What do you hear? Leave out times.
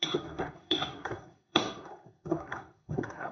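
Pestle pounding and grinding whole spices, black peppercorns among them, in a white ceramic mortar.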